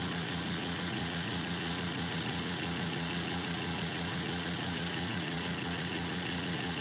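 A 1986 Kenmore 60 Series direct-drive washer agitating with water in the tub: its motor and transmission run with a steady hum and a fast, even low throb.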